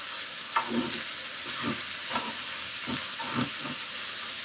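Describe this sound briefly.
Wooden spatula stirring and tossing chopped vegetables and sago in a non-stick frying pan, about ten soft scraping strokes over a faint steady sizzle of frying.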